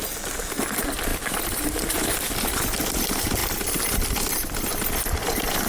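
Electric dirt bike ridden along a rough dirt trail: rapid, irregular rattling and clicking over a low rumble from the tyres on the ground.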